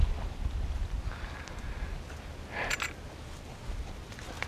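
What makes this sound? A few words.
footsteps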